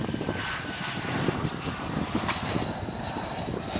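F-35B Lightning II's single F135 jet engine whining steadily as the aircraft lands and rolls out along the runway. The whine sinks slightly in pitch and fades a little toward the end.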